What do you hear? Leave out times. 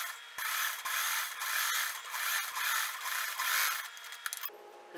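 Singer 401A sewing machine running, stitching fabric at speed in a steady pulsing rhythm.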